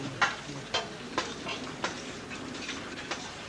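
Spoons clinking and scraping on plates as people eat: a string of sharp, uneven clicks about twice a second.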